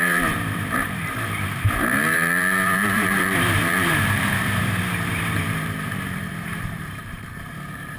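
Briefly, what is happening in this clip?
Yamaha motocross bike's engine revving hard and falling back again and again as it is ridden around a dirt track, its pitch climbing and dropping with each burst of throttle.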